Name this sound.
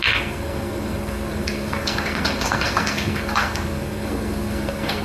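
snooker balls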